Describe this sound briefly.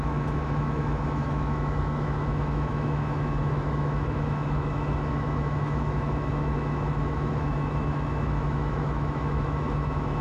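Airbus A320 cabin noise in the climb after takeoff: the jet engines and rushing air make a steady drone with a low hum and a few steady whining tones, unchanging throughout.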